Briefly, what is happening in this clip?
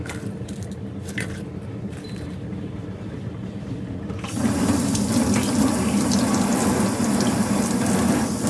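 A few light knocks and clicks.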